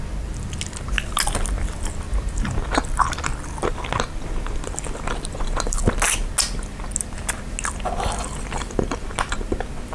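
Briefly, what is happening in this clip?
Close-miked eating sounds from biting and chewing grilled chicken and basmati rice: a steady run of wet mouth clicks and short crunches.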